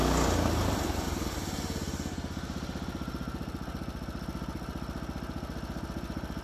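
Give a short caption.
Woodland Mills HM126 sawmill's 14 hp engine running fast.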